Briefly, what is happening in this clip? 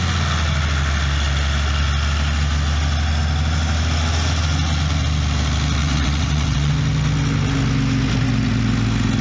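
Perkins 5.8-litre six-cylinder diesel engine of a 1979 Massey-Ferguson 2675 tractor idling steadily.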